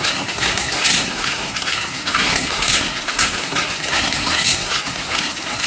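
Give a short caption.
Two hit-and-miss engines, a 2 hp Novo and a 1½ hp John Deere, running together.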